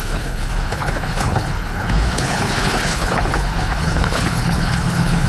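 Car engine and road noise heard from inside the cabin as the vehicle rolls forward slowly: a steady low hum.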